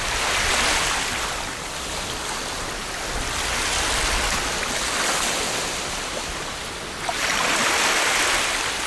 大菓葉漁港, Xiyu Township - Small beach
Small beach, Sound of the waves
Zoom H6+Rode NT4
Penghu County, Xiyu Township, 22 October 2014, 15:12